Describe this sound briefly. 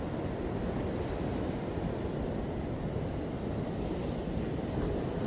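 Steady low rushing noise that rises and falls in slow swells.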